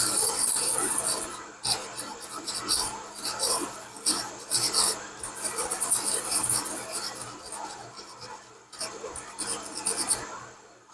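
A brush scrubbing a PS5 power-supply circuit board clean: a run of fast, scratchy strokes that stop briefly a few times.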